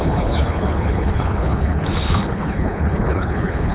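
Songbirds chirping and singing, a quick run of short high calls, several a second, over a steady low rumble. A brief hiss about two seconds in.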